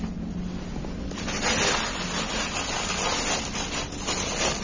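Clear plastic bag of resistors crinkling and rustling as it is handled, starting about one and a half seconds in and going on irregularly to near the end.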